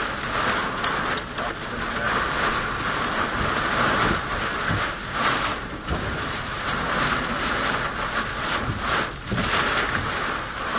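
Heavy wind-driven rain beating on a parked car, heard from inside the cabin as a dense steady patter with many sharp hits, swelling and easing a little. This is the back end of a tornadic thunderstorm.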